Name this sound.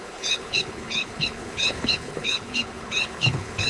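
bird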